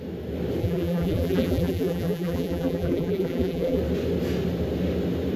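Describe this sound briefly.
Steady low rumble of a commercial kitchen range heating large stockpots of boiling water.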